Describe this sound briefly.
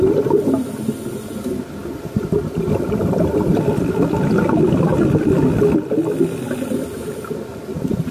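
Scuba diver breathing through a regulator underwater.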